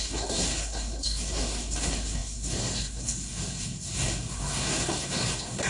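Flattened green rice flakes (cốm dẹp) being tossed and mixed in a bowl: an irregular soft rustling and squishing with small ticks.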